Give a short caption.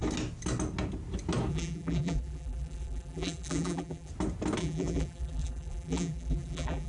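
Irregular metallic clicks and clinks of hand work on a transfer case shifter cable and its bracket under a Jeep, over a steady low hum.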